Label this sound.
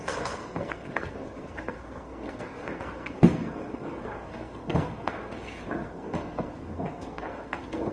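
dog paws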